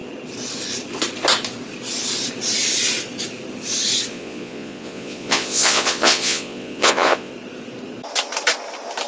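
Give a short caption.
Scattered rustles, taps and clicks of watercolour painting supplies being handled at the table, with a few brief hissing rustles and several sharp clicks.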